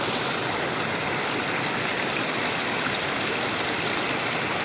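Steady rushing of water flowing in a shallow irrigation channel, an even sound with no distinct events.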